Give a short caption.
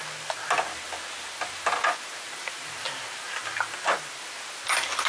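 Small metal Saito FA-120 engine parts clinking and knocking as they are dropped one at a time into an ultrasonic cleaner's tank of cleaning solution, about a dozen light, irregular knocks.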